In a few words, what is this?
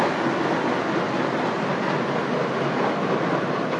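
train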